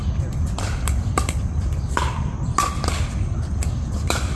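Basketballs bouncing: irregular sharp bounces, each with a short ring, the loudest a little under three seconds in, over a low steady rumble.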